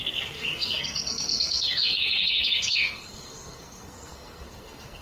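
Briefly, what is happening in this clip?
A songbird singing.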